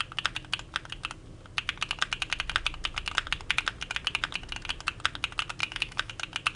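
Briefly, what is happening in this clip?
Fast typing on a custom Bakeneko60 60% mechanical keyboard: Designer Studio Graphite Gold factory-lubed linear switches on an FR4 plate, Domikey ABS keycaps, cast aluminum case with polyfill dampening.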